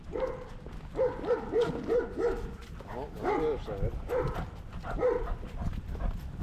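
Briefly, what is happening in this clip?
A dog giving short, high-pitched whining calls in quick runs of three to five, over and over.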